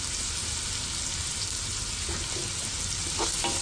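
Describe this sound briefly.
Food sizzling as it fries in a pan.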